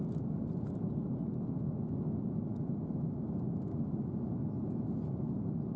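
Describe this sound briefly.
Steady rushing cabin noise inside an Airbus A330-300 airliner.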